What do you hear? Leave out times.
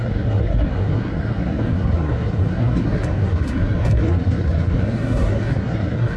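Steady low rumble of a ship's machinery.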